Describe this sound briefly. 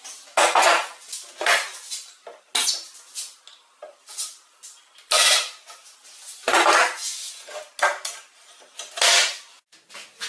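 Wooden boards and pine strips clattering and knocking as they are picked up, shifted and set down on a wooden workbench, in irregular sharp knocks, some loud.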